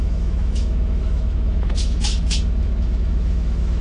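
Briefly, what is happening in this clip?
Refrigerated truck running, a steady low drone, with a few short clicks and scrapes over it.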